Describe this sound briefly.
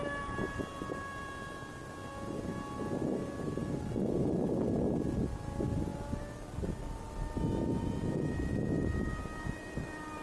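Brushless electric motor and 6x5.5 APC pusher propeller of a foam RC jet whining in flight.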